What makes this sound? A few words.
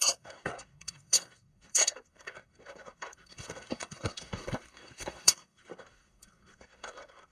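metal hardware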